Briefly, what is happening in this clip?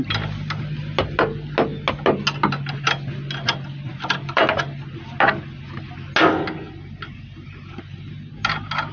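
Hand tools clicking and clinking against the metal of a backhoe's alternator mounting as it is being unbolted.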